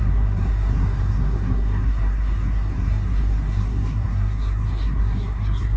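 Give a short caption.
Tractor engine running steadily while pulling a disc harrow, slowly fading as it moves away.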